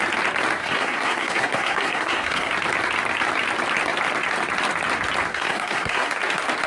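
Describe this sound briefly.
Audience applauding steadily.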